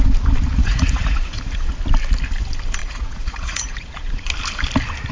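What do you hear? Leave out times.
Water sloshing and splashing as a scuba diver moves in the shallows.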